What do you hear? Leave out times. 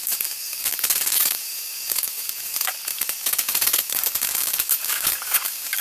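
Ratcheting hand driver backing bolts out of a Briggs & Stratton 17 HP engine's sheet-metal blower housing: several short bursts of rapid clicking, with scattered single clicks and taps between them.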